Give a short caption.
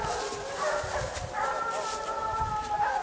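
Hunting hounds baying in long, overlapping drawn-out cries, as a pack does when it is on a wild boar's trail.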